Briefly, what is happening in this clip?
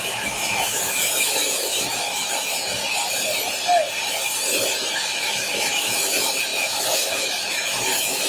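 Horizontal log band saw cutting lengthwise through a log, giving a steady rasping hiss of the blade in the wood, with a few faint knocks.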